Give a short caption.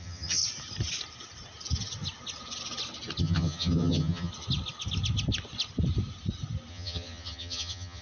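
Metal clicks and low knocks as hands work the key and latch of a locked aluminium-framed instrument case, with handling thuds.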